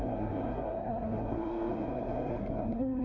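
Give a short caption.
BMW E30 325i's 2.5-litre straight-six race engine at full load, heard onboard. Its pitch climbs through the revs and drops at each gear change several times.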